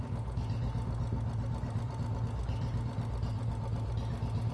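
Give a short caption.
Royal Enfield Bullet's single-cylinder four-stroke engine idling steadily, with an even low thumping beat, running so that the charging voltage at the battery can be measured.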